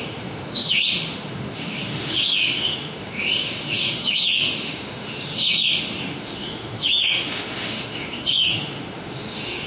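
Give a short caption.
Wild birds singing in woodland.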